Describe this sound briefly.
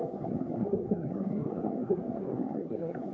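Wind rushing over the microphone of a camera carried by a skier at speed down a slope: a steady low rush, with the hiss of skis running on snow in it.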